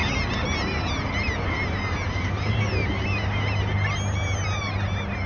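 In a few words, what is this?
birds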